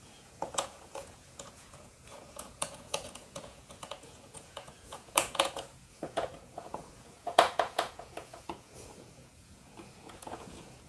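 Irregular small clicks and taps of wires and a brass neutral terminal bar being handled on a wooden board, as a neutral wire is linked to the neutral bar. The clicks come in loose clusters, loudest a little before the middle and again at about two-thirds.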